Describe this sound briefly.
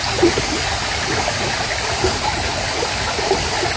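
Small, shallow stream running steadily: a constant rush and trickle of water rippling over stones and debris, with a couple of faint ticks.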